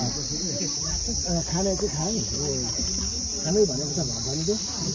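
Insects chirring in a steady, unbroken high-pitched drone, with people's voices talking underneath.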